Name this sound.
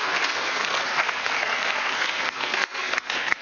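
applause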